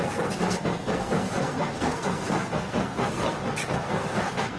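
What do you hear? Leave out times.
Steam locomotive working hard with a passenger train.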